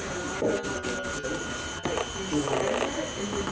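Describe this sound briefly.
A plastic blender jar being handled after blending.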